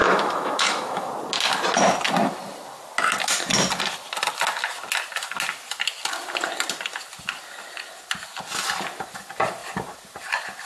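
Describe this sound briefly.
Phillips screwdriver working the screws out of a Bosch CSB 700-2RE hammer drill's plastic housing: scattered small clicks and taps of metal on plastic, with a few sharper knocks as the tool and screws are handled.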